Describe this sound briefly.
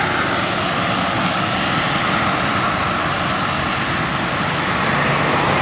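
Boeing 737 jet engines heard from afar as the airliner lines up and starts its takeoff roll on a wet runway: a steady rushing engine noise with no sudden events.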